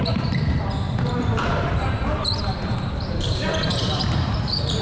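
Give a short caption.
Basketball being played on a hardwood gym floor: the ball dribbling, many short high sneaker squeaks, and indistinct shouts from the players, all in the echo of a large hall.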